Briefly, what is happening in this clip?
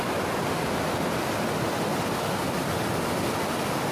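Steady rush of a river's rapids, water running fast over rocks.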